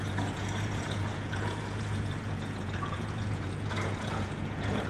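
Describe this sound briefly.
Distilled water poured steadily from a plastic jug into a tall glass graduated cylinder, filling it toward the 1000 ml mark.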